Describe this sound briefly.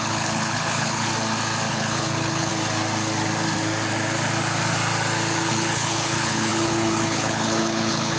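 Petrol walk-behind lawnmower's single-cylinder engine running at a steady, even pitch while the mower cuts grass.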